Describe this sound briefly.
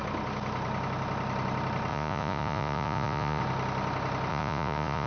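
Ford 555 backhoe's engine running steadily as the bucket and hydraulic thumb grab and drag brush.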